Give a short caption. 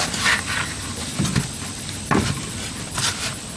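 Wooden boards and blocks being handled and shifted under a boat on a trailer.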